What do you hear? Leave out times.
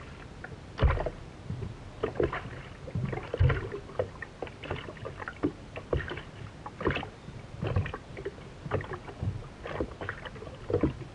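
Small waves slapping against the hull of a race boat sitting slow or drifting in a chop.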